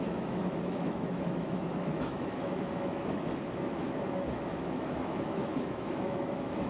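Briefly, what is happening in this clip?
Running noise heard inside a Hisatsu Orange Railway diesel railcar on the move: a steady rumble of wheels on rail and engine, with a few faint clicks from the track.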